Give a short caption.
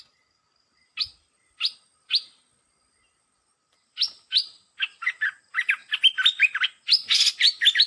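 Bulbuls singing at a decoy cage.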